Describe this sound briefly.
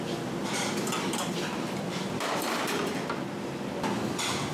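Repeated metal clanks and knocks from a wire grilling rack and tongs against a ceramic plate and steel counter as a whole grilled cutlassfish is slid off the rack, over steady kitchen background noise.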